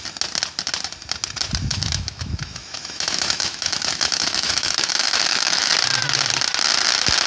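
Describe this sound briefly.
Ground firework spraying sparks with a dense, continuous crackle of rapid small pops.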